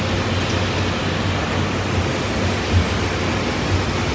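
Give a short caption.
Steady outdoor city background noise: a constant low rumble with hiss, with no distinct events.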